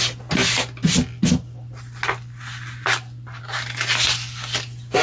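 Sandpaper rustling and scraping in short, irregular strokes as it is handled, over a low steady hum.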